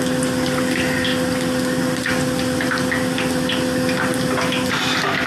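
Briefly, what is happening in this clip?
Gulab jamun dough balls frying in oil on a low flame: the oil bubbles with scattered light crackles and pops, over a steady low hum.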